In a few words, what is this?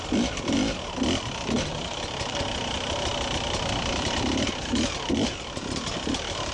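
motorcycle engine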